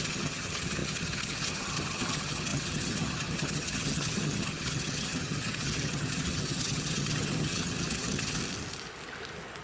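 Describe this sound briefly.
Beef patty sizzling on a hot flat stone over an open wood fire, with the fire crackling beneath.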